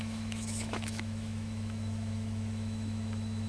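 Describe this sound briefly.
Steady low mechanical hum, like an appliance or fan running.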